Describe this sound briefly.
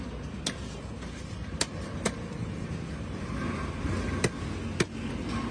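Cleaver chopping through a large catla fish on a wooden log block: about eight sharp, irregular knocks.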